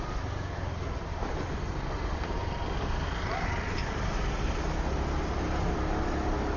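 A motor vehicle's engine running steadily with traffic noise around it while travelling along a road.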